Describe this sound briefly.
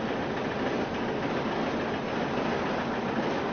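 Inside a 1997 Isuzu KC-LV380N city bus on the move: the Isuzu diesel engine runs loud and strong, its note rising and shifting as the bus pulls along, over steady road noise with scattered body rattles and knocks.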